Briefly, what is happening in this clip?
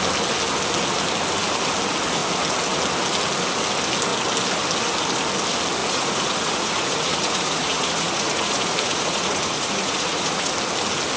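Heavy rain falling steadily, a dense even hiss of countless drops on a surface.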